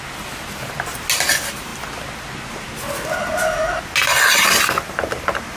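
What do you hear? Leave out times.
Handfuls of chopped vegetables being dropped into an earthenware clay cooking pot: about a dozen short bursts of clattering and knocking, with pauses between them.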